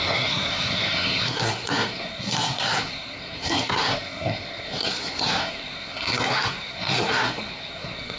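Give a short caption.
Knife chopping asparagus stalks into small rounds on a wooden cutting board.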